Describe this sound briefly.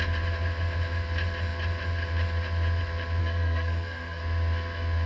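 Radical sports racing car's engine, heard from the onboard camera, running at low revs of about 3,000 to 4,000 rpm in third gear as the car rolls slowly down pit lane.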